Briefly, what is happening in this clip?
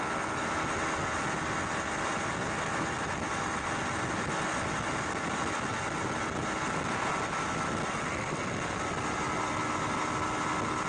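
Engine of the vehicle carrying the camera, running steadily at an even cruising speed, heard from on board with wind and road noise.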